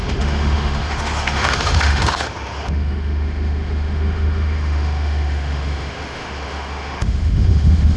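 A car's engine running at low speed while its tyre rolls over food on asphalt, with crunching cracks about one and a half to two and a half seconds in as the chocolate wafer bars are crushed. A second cluster of crunches comes near the end.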